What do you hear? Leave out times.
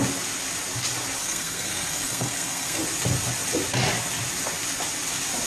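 Broccoli and salt cod frying in a pan on a gas hob, sizzling steadily.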